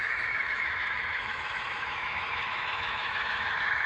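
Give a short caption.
Model freight train running past on the layout.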